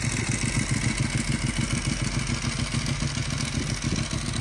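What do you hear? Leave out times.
Ducati 1098R's L-twin engine through a Termignoni racing full exhaust, loud, as the bike is ridden.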